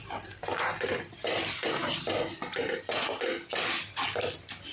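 Wooden spatula scraping and stirring a thick, grainy milk-and-sugar mixture against the sides of a kadhai, in repeated strokes about two a second, as the released water is cooked off.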